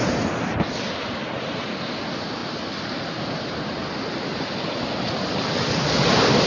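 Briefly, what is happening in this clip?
Sea surf breaking and washing up the sand, with wind on the microphone. The wash swells louder several times as waves break.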